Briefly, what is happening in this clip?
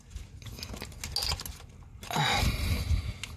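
Hands working a plastic electrical connector loose among corrugated plastic wiring looms in a cramped engine bay: scattered crackling and clicking.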